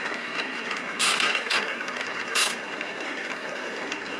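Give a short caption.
HO-scale model train running on the layout: steady electric motor hum with wheels rattling on the track, growing slowly louder.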